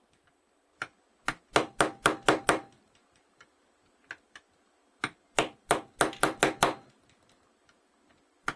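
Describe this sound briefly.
Small hammer tapping on a quarter-inch socket to drive a new ball bearing into a brushless RC motor. The taps come in six short bursts of about four to seven quick strikes, with pauses between.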